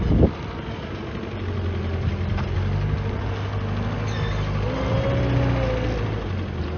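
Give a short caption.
Diesel engine of a Manitou Maniscopic telehandler running close by, its pitch rising and falling again and again as it revs up and down under load while working.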